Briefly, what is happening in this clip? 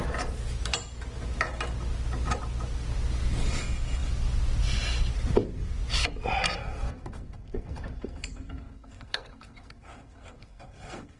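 Metal scraping and clicking as an open-end wrench loosens the set screws on a garage door torsion spring's cable drum and the drum is worked along the steel shaft.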